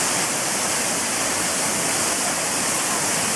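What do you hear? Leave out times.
Waterfall pouring onto boulders into a pool of churning white water: a steady, unbroken rush of water.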